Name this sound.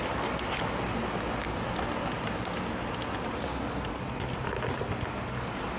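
city traffic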